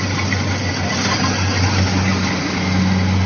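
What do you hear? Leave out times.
Kubota DC-105 rice combine harvesters running while cutting rice: a steady diesel engine drone with the whirr of the machinery, swelling and easing a little as the nearest machine passes close by.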